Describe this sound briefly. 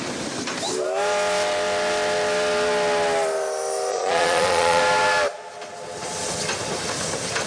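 Victorian Railways K-class steam locomotive whistle sounding two blasts, several notes at once.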